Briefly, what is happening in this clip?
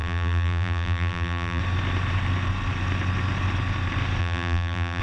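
Off-road vehicle engine running steadily, a continuous low drone.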